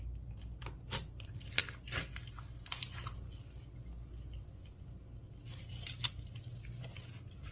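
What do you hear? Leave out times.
Slime with mini balls mixed through it being squished and stretched, giving a dense run of irregular wet clicks, pops and crackles over a steady low hum.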